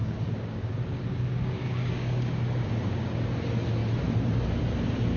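Steady outdoor rumbling noise with a constant low hum, with a faint sharp click about two seconds in.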